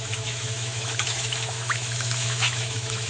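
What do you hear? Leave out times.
Small electric motor of a miniature concrete mixer running with a steady hum, its chain-driven steel drum tumbling a sand-and-cement mix with a continuous gritty hiss and small ticks, as water is poured into the turning drum.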